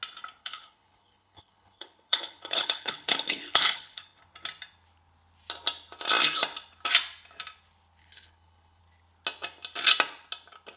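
Long metal bolts clinking together in a hand and rattling into the bolt holes of a tractor engine's sump flange as they are set in one by one, in bursts of clinks a few seconds apart.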